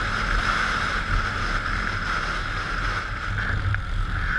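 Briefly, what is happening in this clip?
Motorcycle riding heard from an on-bike camera.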